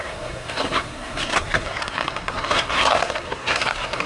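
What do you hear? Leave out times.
Footsteps through tall grass and over loose river stones.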